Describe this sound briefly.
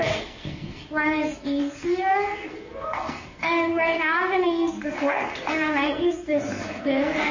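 A child talking.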